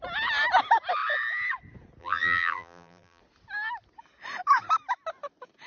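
A woman screaming: two long high-pitched shrieks in the first three seconds, then a string of shorter yelps and cries.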